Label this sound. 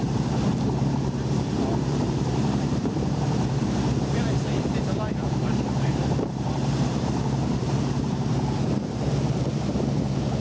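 boat engine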